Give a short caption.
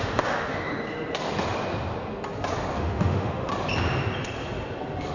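Badminton sports-hall sound.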